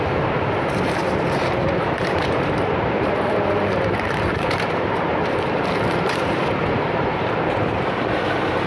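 Steady rushing background noise, with light rustles and crinkles of a plastic-wrapped phone box being turned over in the hands, several of them between about a half and six seconds in.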